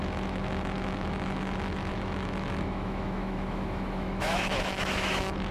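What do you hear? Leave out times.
Ultralight aircraft engine and propeller droning steadily in cruise-climb, heard through the cockpit intercom.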